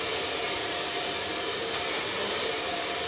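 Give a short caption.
Handheld hair dryer blowing steadily while drying long hair.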